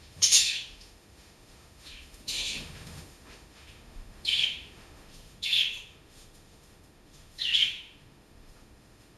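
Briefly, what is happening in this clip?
Pet budgerigars calling.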